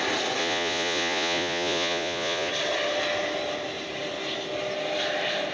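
Jet airliner's engines running, the rush of noise slowly fading and a steady hum standing out from about halfway. A single sharp click about two and a half seconds in.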